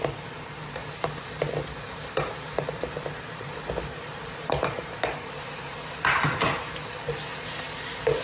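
A spoon knocking and scraping against a bowl and a non-stick pan as ginger-garlic paste is put into hot oil: scattered light clicks and taps, with a sharper pair of clatters about two-thirds of the way in, over a faint low hum.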